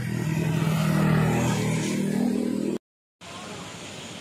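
A motor vehicle's engine passing on the road, growing louder over about three seconds, then cut off abruptly; quieter outdoor background noise follows.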